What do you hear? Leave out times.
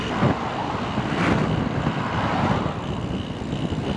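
Wind buffeting and rushing over the camera microphone while riding a bicycle along the road.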